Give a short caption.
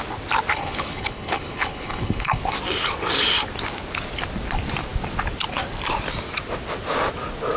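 A person eating braised kimchi with pork belly.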